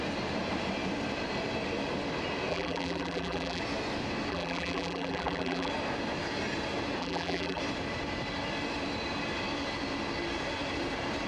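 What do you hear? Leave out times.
Diesel locomotive air horn sounding for a grade crossing.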